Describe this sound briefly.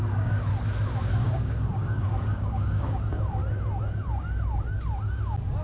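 Car engine and road noise heard from inside a car moving in slow traffic, with voices.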